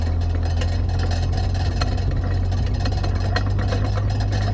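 Steady low drone of a GMC Yukon XL's engine and tyres while driving along a dirt trail, with light crackling of gravel and dirt underneath.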